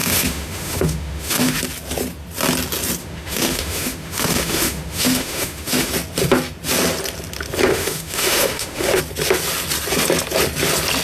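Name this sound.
slime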